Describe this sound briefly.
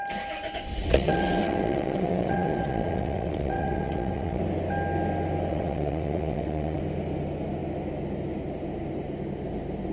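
Clicks of the key turning in the ignition and a warning chime beeping.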